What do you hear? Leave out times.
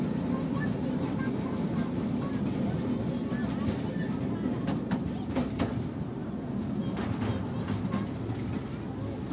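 Small open-carriage amusement-park train running, heard from inside a carriage: a steady low rumble with a few sharp clicks and knocks.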